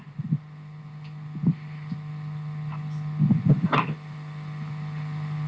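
A steady low hum at one unchanging pitch with many overtones, slowly growing louder. A few brief faint sounds come and go about midway.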